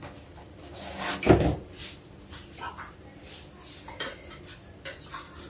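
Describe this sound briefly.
Milk being poured from a carton into a tin and tipped into a steel pot: faint, intermittent pouring and trickling of liquid.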